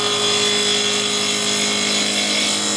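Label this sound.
wood lathe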